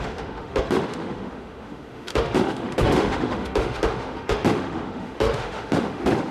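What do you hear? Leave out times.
Aerial firework shells launching and bursting in a rapid, irregular run of sharp bangs, each trailing off in an echo.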